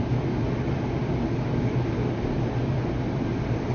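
Steady low hum under an even rumbling noise that does not change.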